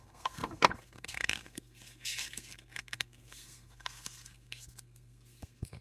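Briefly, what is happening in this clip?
A page of a paperback graphic novel being turned by hand.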